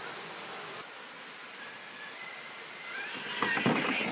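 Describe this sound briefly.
Electric motor and geartrain of an Axial SCX6 1/6-scale RC crawler whining steadily as it drives along a dirt trail.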